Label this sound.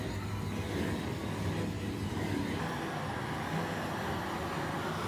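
machinery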